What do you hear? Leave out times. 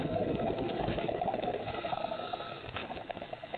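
Scuba diver breathing through a regulator underwater, heard through the camera housing.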